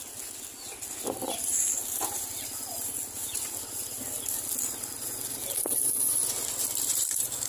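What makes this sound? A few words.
nest grass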